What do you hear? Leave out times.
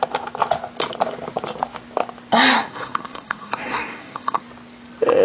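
Small objects and plastic packaging being handled right by a phone microphone: scattered clicks and taps.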